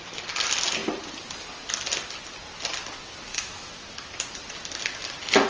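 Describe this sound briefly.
Clear plastic accessory bag holding rack-mount screws crinkling and rustling in short irregular bursts as it is handled.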